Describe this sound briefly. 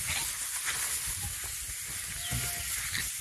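Domestic cats meowing.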